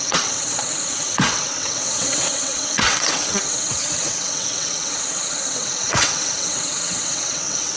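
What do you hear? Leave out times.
Insects drone steadily and high-pitched in the forest throughout. Early on, footsteps and rustling run through dry leaf litter as a length of green bamboo is carried.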